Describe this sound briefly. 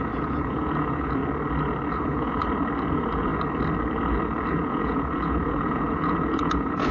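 Mountain bike riding along a path: steady rolling and riding noise, with a few short knocks and rattles from bumps.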